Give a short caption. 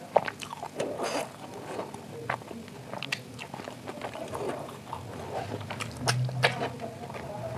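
Close-up eating sounds: chewing chicken, with many short wet mouth clicks and finger licking.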